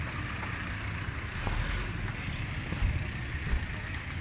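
A fire engine's engine running steadily, with a constant hiss over it and a few faint clicks.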